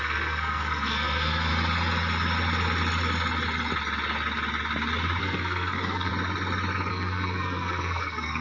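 Diesel engines of a Sonalika tractor and a wheel loader running, a steady deep hum whose pitch shifts slightly about halfway through.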